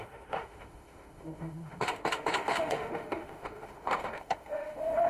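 Airsoft gunfire during a game: a quick run of about six sharp clicks in about a second, near the middle, with faint distant voices around it.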